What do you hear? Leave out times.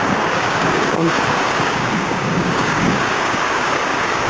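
Steady rushing of a mountain torrent.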